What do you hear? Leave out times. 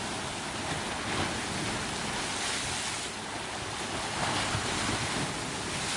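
Lake waves breaking and splashing against a rocky shoreline: a steady rush of surf that swells louder a few times as bigger waves hit the rocks.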